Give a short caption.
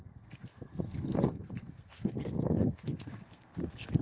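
Horses moving about on muddy ground: a stallion with a mare and foal, hooves and the horses' own sounds coming in irregular bursts. Wind noise on the microphone runs under it.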